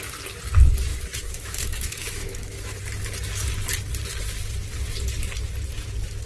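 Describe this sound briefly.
Hands squeezing and kneading crunchy slime mixed with beads: wet squishing with many small crackles and a few louder pops.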